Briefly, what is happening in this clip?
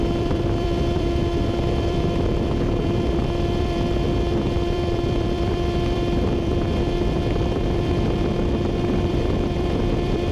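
Honda CBR 600 F3's inline-four engine running steadily at high revs under way, with rushing wind noise.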